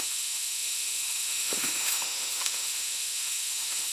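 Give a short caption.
Plant stalks snapping and rustling as clumps are pulled and broken from the soil by hand, a scatter of sharp snaps and crackles over a steady high hiss.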